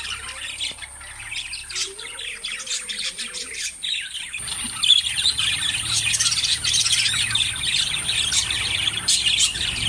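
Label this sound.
budgerigar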